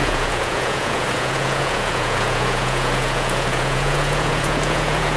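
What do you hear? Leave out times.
Heavy rain pouring down on a tent stall's canopy, a steady loud hiss, with a steady low hum underneath.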